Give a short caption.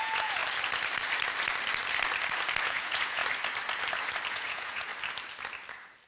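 Audience applauding.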